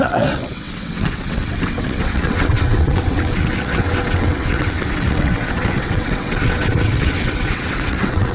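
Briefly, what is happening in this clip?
Wind buffeting the camera microphone as a mountain bike rolls fast down a dirt singletrack, with an uneven rumble and knocks from the tyres and bike over the bumpy trail.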